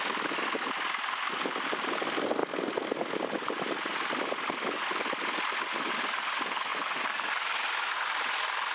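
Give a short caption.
Single-engine Grumman light airplane's piston engine and propeller running at taxi power, heard from inside the cockpit as a steady, noisy drone.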